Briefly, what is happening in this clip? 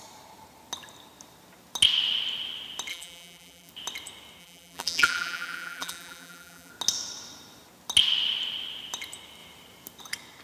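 Water drops falling into water.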